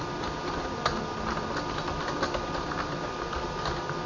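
Computer keyboard typing, irregular keystrokes with pauses, over a steady background hum.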